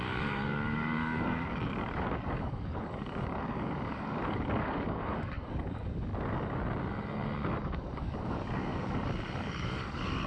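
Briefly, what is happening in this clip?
Yamaha PW50 minibikes' small single-cylinder two-stroke engines buzzing and revving. The pitch rises and falls repeatedly as the throttle is worked.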